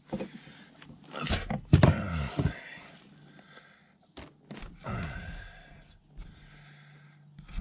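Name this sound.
kayak handling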